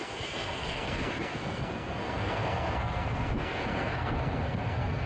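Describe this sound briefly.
Airbus A320's CFM56 jet engines on a landing approach.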